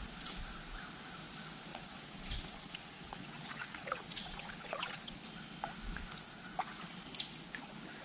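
Steady high-pitched insect chorus, with a few faint short chirps and ticks scattered through it.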